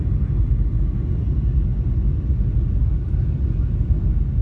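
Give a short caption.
Cabin noise of a Boeing 737-700 descending on approach to land: a steady low rumble from its CFM56 engines and the airflow past the fuselage, heard inside the cabin.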